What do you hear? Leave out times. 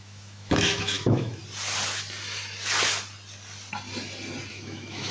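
Wooden planks handled on a wooden workbench.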